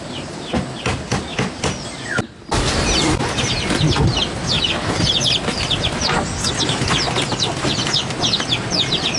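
A few sharp clicks at first, then after a short drop-out, birds chirping busily: many short falling chirps, several a second, with a sharp knock about midway.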